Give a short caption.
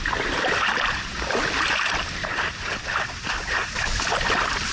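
Dry reeds rustling and crackling irregularly as someone pushes through them at a shallow reedy shoreline.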